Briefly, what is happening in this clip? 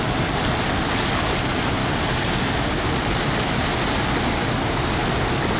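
Floodwater of the St. Croix River pouring over the top of a dam in a steady, heavy rush.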